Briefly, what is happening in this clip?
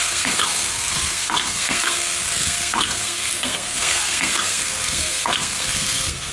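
Chicken pieces sizzling in hot oil in a large iron wok, stirred with a metal spatula that scrapes and clicks against the pan again and again.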